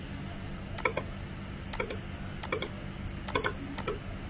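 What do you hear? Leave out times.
Computer mouse clicking, about ten sharp clicks at irregular intervals, some in quick pairs, over a steady low hum.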